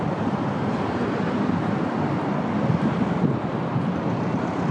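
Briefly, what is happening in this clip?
Busy city street ambience: a steady wash of road traffic noise.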